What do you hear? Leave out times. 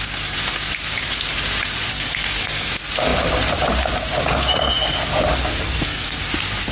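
Sliced onions dropped into hot oil in a frying pan, sizzling and crackling at once and frying on with a steady, dense sizzle.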